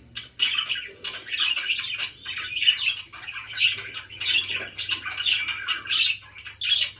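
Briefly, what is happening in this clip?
Several pet budgerigars chirping and chattering without a break: a busy stream of short, high calls overlapping one another.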